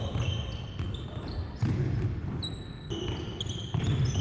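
Basketball bouncing on a gym floor as it is dribbled, with sneakers squeaking in short high chirps as players cut and stop.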